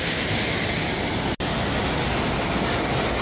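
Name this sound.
surf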